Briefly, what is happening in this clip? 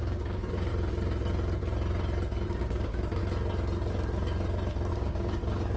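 Outboard motor idling steadily while being flushed with fresh water through a hose-fed flushing muff on the gearcase intake.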